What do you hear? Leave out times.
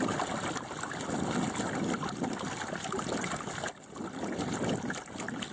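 Water rushing and gurgling along the hull of a small sailing dinghy under way, swelling and easing in irregular surges.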